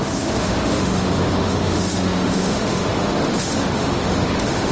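Steady low hum of a large hall's room tone, with faint scattered rustles and clicks from a group of people moving through an arm exercise.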